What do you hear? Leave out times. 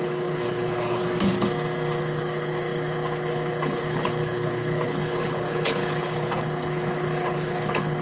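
Vintage black-and-white photobooth's developing mechanism running.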